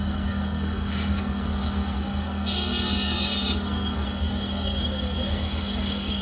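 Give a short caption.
Steady low hum throughout, with a few short rustles of fabric being handled.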